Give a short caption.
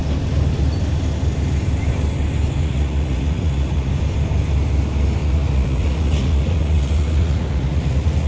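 Komatsu crawler bulldozer's diesel engine running steadily under load as it tows a stuck truck free, a constant low drone.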